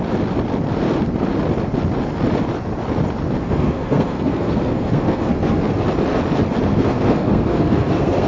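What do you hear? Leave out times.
Motorcycle riding along a highway: steady wind rushing over the microphone, with engine and road noise underneath.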